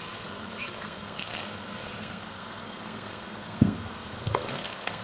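Homemade foamy slime squelching as it is kneaded by hand in a bowl: a few wet squishes starting about three and a half seconds in, the slime making the noise it is meant to make.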